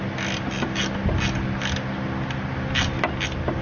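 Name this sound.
ratchet wrench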